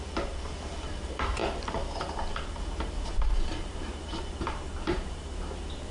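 A clear glass bowl knocking and clicking against the rim of a blender jar as chunks of avocado are shaken out of it into the jar. The clicks come irregularly, about seven of them, with one heavier thump about three seconds in.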